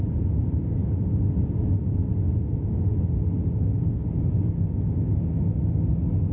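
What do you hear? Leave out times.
Steady cabin noise of an Airbus A320 in flight, heard from a seat over the wing: a deep, even rumble of engines and rushing air with a faint steady hum.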